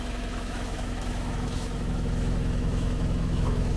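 Engine running steadily at idle, its low hum growing slightly louder over the few seconds.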